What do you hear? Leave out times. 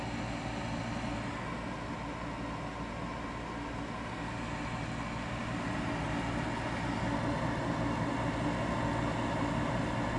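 Gas heating section of a Carrier 48GS packaged unit running just after ignition: the draft inducer motor runs steadily with the gas burners lit, the pressure switch jumpered out.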